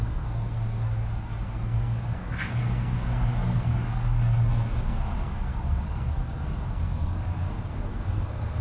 대한민국 서울특별시 서초구 방배동 산17-5 - Bangbae-dong, Seoripul Park
Bangbae-dong, Seoripul Park
방배동 서리풀공원